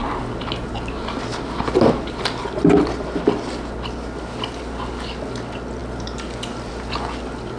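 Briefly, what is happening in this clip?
Close-up eating sounds of a person chewing and biting into Alaskan king crab leg meat.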